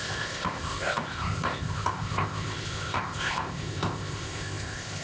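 Cleaver chopping boneless chicken on a round wooden chopping block: about eight sharp chops, roughly two a second, stopping about four seconds in. A steady low rumble runs underneath.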